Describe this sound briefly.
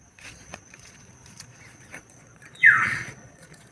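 Outdoor ambience with a steady high-pitched whine.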